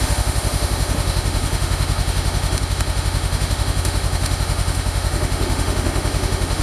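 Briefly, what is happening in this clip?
Motorcycle engine running steadily with a low, pulsing throb.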